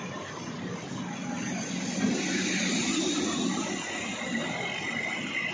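Road traffic: vehicle engines and tyres going by, growing louder about one and a half seconds in. A thin steady high tone runs underneath.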